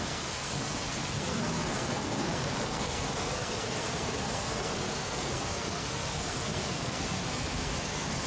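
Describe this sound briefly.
Heavy rain from a hurricane pouring down steadily: a dense hiss of rain with a low rumble beneath it.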